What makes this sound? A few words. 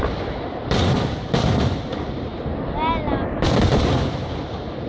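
fireworks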